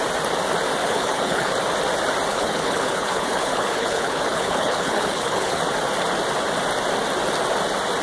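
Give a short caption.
Shallow rocky creek rippling over stones and small riffles: a steady, even rush of running water.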